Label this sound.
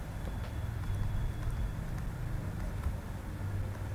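background noise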